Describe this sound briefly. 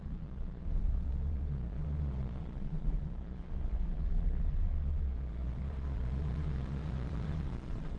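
Inside the cab of a MAN TGX truck driving slowly along a narrow road.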